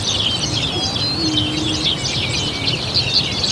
Tall Grass Prairie - Birds singing in the countryside, Oklahoma, USA
Early morning birds singing in the tall-grass prairie reserve in Oklahoma, USA. Sound recorded by a MS setup Schoeps CCM41+CCM8 Sound Devices 788T recorder with CL8 MS is encoded in STEREO Left-Right recorded in may 2013 in Oklahoma (close to Pawhuska), USA.
11 May 2013